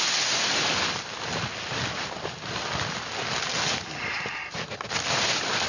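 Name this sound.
tent fabric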